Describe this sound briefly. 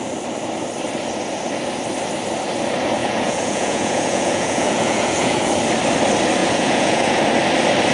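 3D-printed handheld flame gun shooting a jet of fire.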